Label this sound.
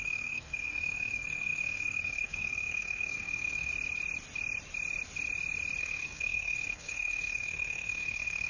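cricket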